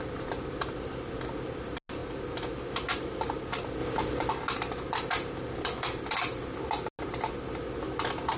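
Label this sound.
clicks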